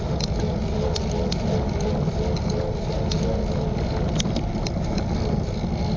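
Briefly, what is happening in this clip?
Steady wind rush on the microphone of a camera moving along a paved trail at about 14 mph, with a constant wavering hum.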